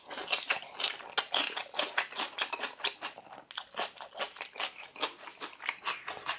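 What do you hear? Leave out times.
Close-miked chewing of curry ramen noodles: a dense run of small wet mouth clicks and smacks.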